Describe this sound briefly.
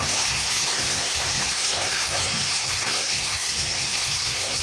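Shrimp sizzling in oil in a black pan over a wood fire: a steady frying hiss, broken by a couple of sharp clicks.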